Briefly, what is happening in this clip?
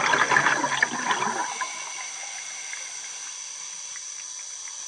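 Underwater.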